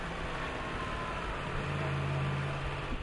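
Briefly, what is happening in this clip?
Motorcycle engine running at low speed in city traffic, its pitch rising and falling a few times as it slows and pulls away, with a few brief knocks.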